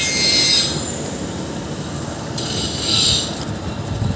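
Street background noise with a high-pitched hiss that comes and goes twice, over a steady low rumble.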